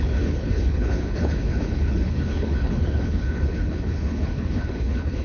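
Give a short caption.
Freight train cars (covered hoppers, gondolas, boxcars) rolling past, a steady loud rumble of steel wheels on rail, with a thin steady high tone over it.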